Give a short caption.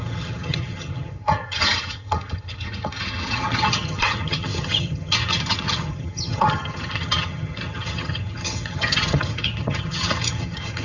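Metal slotted spatula clinking and scraping against an aluminium bowl as cooked rice is pushed out into a pan.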